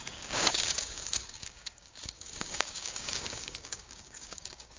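Dry leaf litter rustling and crackling under hands as mushrooms are dug from the forest floor and trimmed with a knife: a run of irregular small snaps and crinkles, busiest in the first couple of seconds.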